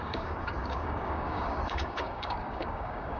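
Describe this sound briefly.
Light clicks and taps of small screws and nuts being handled on a plastic top-box mounting plate.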